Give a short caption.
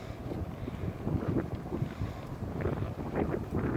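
Wind buffeting the microphone, with irregular dull thuds of a horse's hooves trotting on soft, muddy ground.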